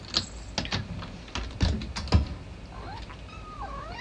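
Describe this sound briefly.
A domestic cat gives repeated short meows, about eight, each with a quick rise and fall in pitch.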